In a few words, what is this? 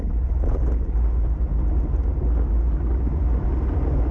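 wind noise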